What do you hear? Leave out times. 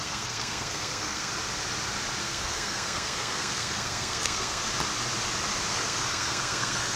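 Hoop house ventilation fan running on its low setting, a steady rush of air, pulling air through the greenhouse to cool it.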